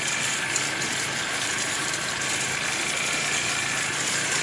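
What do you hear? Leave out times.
Several ATV (quad bike) engines running steadily as they are ridden, a loud, unbroken engine drone with a faint higher whine over it.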